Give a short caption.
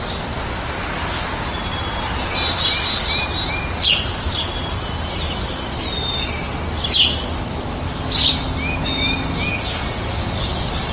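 Small birds chirping.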